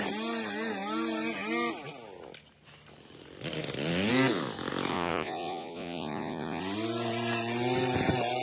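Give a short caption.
Small gasoline engine of lawn equipment running with a wavering pitch.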